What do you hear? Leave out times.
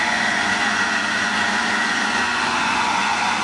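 Four small brushless motors spinning propellers on a homemade quadcopter in hover.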